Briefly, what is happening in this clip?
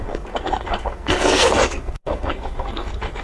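Wide Sichuan noodles slurped from chopsticks in two long sucks.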